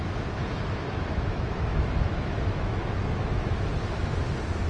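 Steady rush of ocean surf breaking, with wind rumbling on the microphone.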